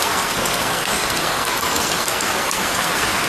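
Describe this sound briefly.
Steady rain: an even hiss with scattered small drop ticks throughout.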